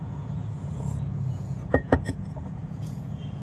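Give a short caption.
A steady low hum, broken by a few sharp clicks.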